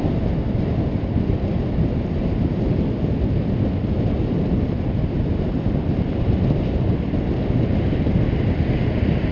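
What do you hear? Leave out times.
Wind buffeting a GoPro's microphone on a road bike ridden at speed: a loud, steady low rumble.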